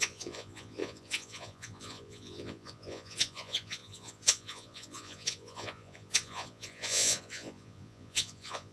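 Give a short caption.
Raw green mango being bitten and chewed close to the microphone: a long run of crisp, wet crunches.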